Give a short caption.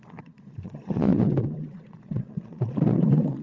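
Muffled underwater noise picked up by the camera's microphone.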